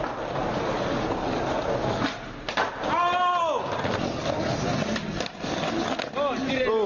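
Skateboard wheels rolling over rough, cracked concrete pavement: a steady rolling noise with a few sharp clicks. Two drawn-out voice calls rise over it, one about halfway through and another near the end.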